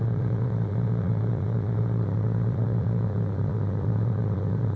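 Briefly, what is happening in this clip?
A 2004 Kia Rio's 1.6-litre four-cylinder engine idling while still cold after a start at about −24 °C, heard from inside the cabin.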